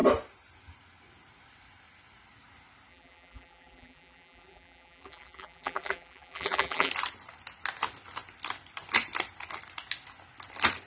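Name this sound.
plastic packaging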